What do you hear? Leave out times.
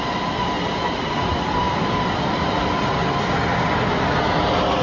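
EMU500 electric commuter train moving along the platform close by, with a steady rolling rumble and a constant electric motor whine.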